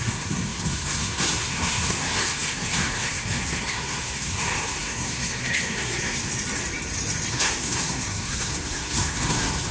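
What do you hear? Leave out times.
Bullock carts on wooden spoked wheels rolling fast along a paved road.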